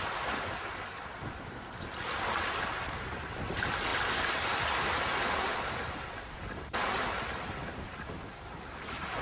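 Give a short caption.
Sea surf breaking on a beach.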